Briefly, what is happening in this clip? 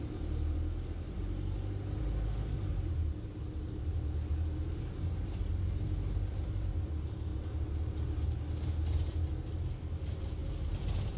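Wright StreetLite single-deck bus heard from inside while on the move: a steady low engine and road rumble.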